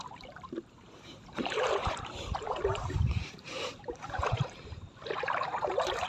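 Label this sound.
water splashing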